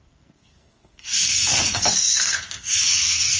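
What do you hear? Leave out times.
VEX IQ robot running on a wooden floor.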